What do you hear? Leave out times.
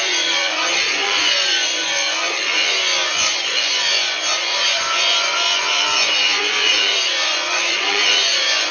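Handheld electric angle grinder with an abrasive disc grinding a leaf-spring steel machete blade: a loud, steady hissing grind over a motor whine that dips and recovers over and over as the disc bites into the steel.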